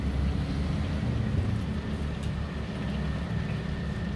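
Oil sizzling steadily as mini egg martabak deep-fry in a wok, over a steady low rumble, with a few light clicks of the frying utensils against the wok.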